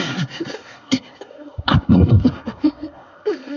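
A man's voice making short, broken sounds without words: bursts like laughter, pitch falling, with sharp gasps for breath, loudest about two seconds in.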